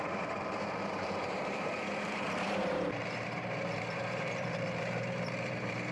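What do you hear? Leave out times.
Engines of tracked armoured vehicles running as they drive along a road: a steady low drone with a thin high whine above it, its pitch changing abruptly several times.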